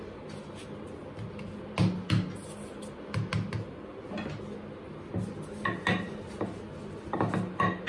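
Irregular sharp knocks and taps of kitchen utensils and a wooden rolling pin handled on a stone worktop while chapati dough is being rolled and layered, the loudest knock near the end.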